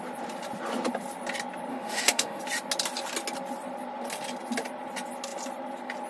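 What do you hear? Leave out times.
Things being handled and set down during a desk clean-up: scattered light clicks, knocks and scrapes of small objects on a wooden desktop, over a steady low hum.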